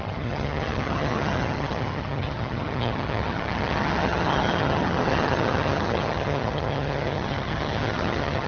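City street traffic ambience: a steady low rumble of motor vehicles under a dense wash of noise, swelling a little around the middle.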